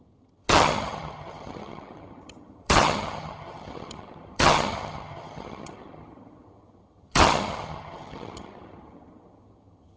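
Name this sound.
pistol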